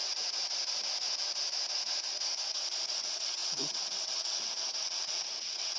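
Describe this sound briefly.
Loud, steady radio static hissing from a handheld spirit box, strongest in a high band.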